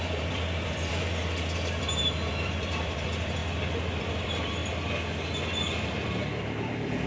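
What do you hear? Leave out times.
Komatsu D68E crawler dozer working: its diesel engine runs steadily under load while the steel tracks clank and squeal as it pushes soil.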